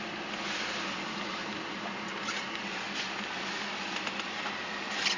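Steady car cabin noise: the engine runs with a low even hum under a hiss of road noise, with a few short clicks near the end.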